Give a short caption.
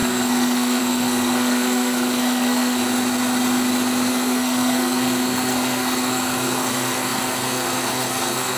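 Tool post grinder on a lathe grinding the steel taper of an R8 arbor: a steady high-pitched motor whine with a gritty grinding hiss, on a roughing cut with a freshly dressed wheel.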